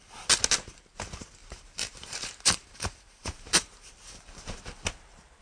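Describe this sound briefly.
A rooster and a drake fighting.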